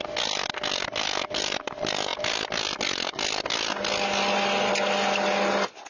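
Rapid, irregular knocking and scraping of tools working wood, then a drill press boring into wood with a Forstner bit, its motor hum steady under the cutting noise, stopping suddenly about two-thirds of the way through.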